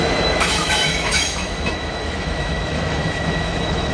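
Norfolk Southern freight train with EMD SD70M-2 diesel locomotives leading, moving slowly: a steady low engine rumble with a thin steady high whine over it. About a second in there is a brief high squeal, like wheels or brakes squealing on the rails.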